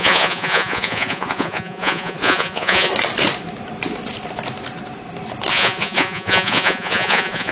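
Foil anti-static bag crinkling and rustling as it is handled to get a hard disk out of it. The crinkling comes in two spells, with a quieter pause in the middle.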